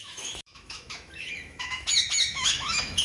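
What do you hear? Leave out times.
Indian ringneck parakeet squawking over and over in quick runs of harsh calls, some of them short rising sweeps.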